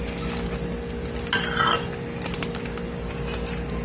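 Metal spoon scraping and knocking against a bowl as thick tomato sauce is scooped out: two short knocks about one and a half seconds in, then light scrapes, over a faint steady hum.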